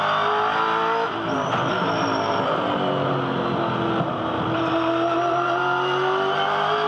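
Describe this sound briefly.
Race car's V8 engine at racing speed, heard from inside the cabin: its note falls away several times under braking and downshifts for corners.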